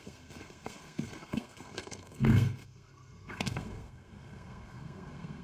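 Scattered soft knocks and rustles of handling, with one loud thump about two seconds in and a short burst of knocks just under three and a half seconds in.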